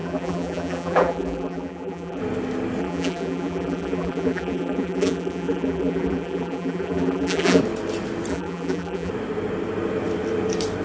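A steady hum made of several even tones, with scattered light clicks and two louder sharp knocks, one about a second in and one about seven seconds in.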